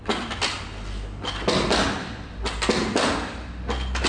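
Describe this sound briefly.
Carpet knee kicker bumped again and again against the carpet, a run of dull thumps in irregular clusters with short pauses, as the carpet is stretched onto the gripper strips.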